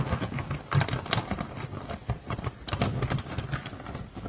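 Plastic bag crinkling and rustling in the hands as it is opened, a dense run of irregular crackly clicks.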